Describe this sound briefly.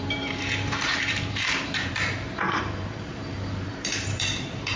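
A series of short scrapes and clinks from kitchenware being handled, about ten in all, irregularly spaced.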